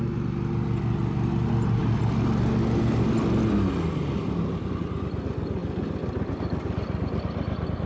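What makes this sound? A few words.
lawn mower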